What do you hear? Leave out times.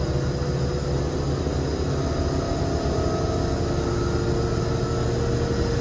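A New Flyer D35LFR transit bus driving, heard from inside the cabin.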